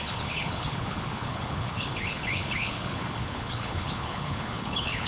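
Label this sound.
bird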